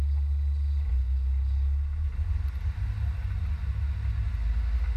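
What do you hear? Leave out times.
Low, steady engine rumble of a four-wheel drive crawling up a rocky track, picked up by a camera mounted on its bonnet.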